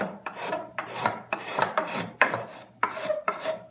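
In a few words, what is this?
hand plane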